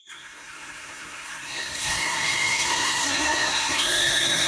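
A few faint short high beeps, then a high whine from a small motor that swells, steps up in pitch, dips briefly and jumps higher again.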